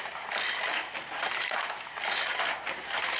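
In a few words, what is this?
handloom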